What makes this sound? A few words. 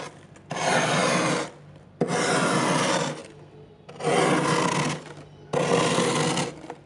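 spoon scraping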